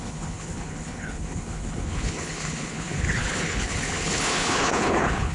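Small waves washing onto a sandy beach, with wind buffeting the microphone; one wave washes in louder near the end.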